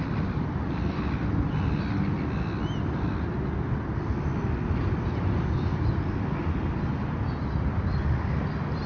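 Steady low rumbling outdoor noise, mostly wind buffeting the microphone, with a few faint high chirps over it.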